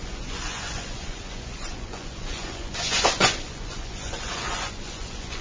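Small plastic spatula scraping decorative burnt-cement paste across a plastic stencil on a wall, a few faint strokes with the loudest just past the middle.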